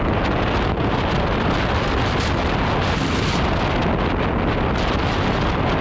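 Wind buffeting a GoPro's microphone while riding an electric scooter at speed: a steady, loud rushing noise with no engine note.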